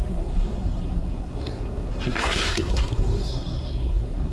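Water splashing as a hooked largemouth bass is landed from a small boat, with one short splash about two and a half seconds in, over a steady low rumble.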